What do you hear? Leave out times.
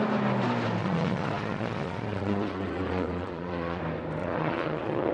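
Hawker Sea Fury's big radial piston engine and propeller flying past overhead.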